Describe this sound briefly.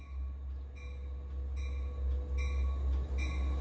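LIRR DE30AC diesel-electric locomotive approaching and pulling in, its engine rumble growing steadily louder.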